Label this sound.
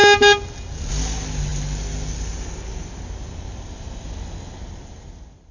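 car horn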